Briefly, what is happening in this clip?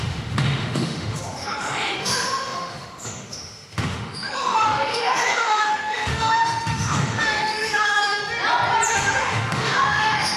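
Basketball dribbling and bouncing on a wooden sports-hall floor, under shouting voices of players and spectators in the hall.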